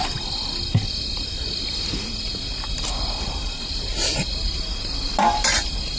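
Crickets chirping steadily in a high, even band. A few faint clicks and a pair of sharper knocks about five seconds in stand out over it.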